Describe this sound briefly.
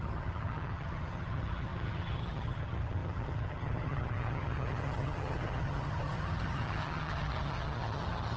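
Road traffic on a busy roundabout.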